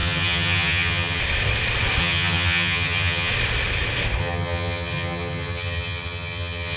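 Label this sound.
wind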